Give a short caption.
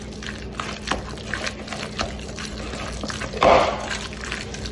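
Wooden spoon stirring and scraping thick chicken salad around a glass mixing bowl.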